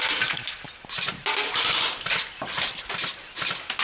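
Runs of rapid, sharp clicks over a patchy rustling hiss: an airsoft rifle firing and its BBs striking, with a dense run in the first half-second and another about one and a half seconds in.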